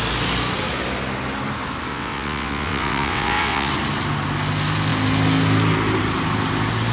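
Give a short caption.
Several modified cars drive past one after another, their engines revving and sweeping up and down in pitch as they pull away.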